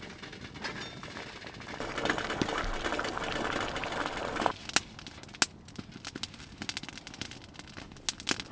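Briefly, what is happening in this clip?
Wood fire in a small camp wood stove crackling, with irregular sharp pops.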